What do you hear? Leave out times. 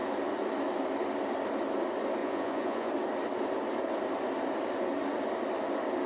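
Steady, loud mechanical drone of machinery and ventilation, unchanging throughout with no knocks or breaks.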